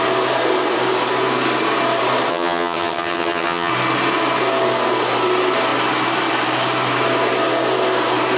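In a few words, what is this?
vacuum cleaner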